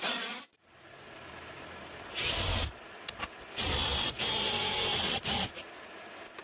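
Cordless drill/driver running in a series of short bursts, the longest about a second, as it bores into the end grain at the corner of a dovetailed hardwood box.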